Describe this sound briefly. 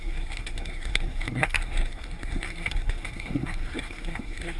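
Underwater ambience heard through a camera housing on a speargun: a steady hiss with scattered faint clicks and a few dull knocks.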